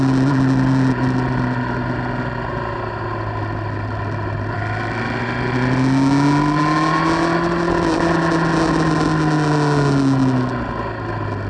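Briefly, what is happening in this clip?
Vehicle engine running while descending a hill.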